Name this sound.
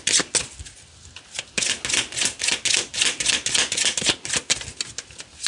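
playing cards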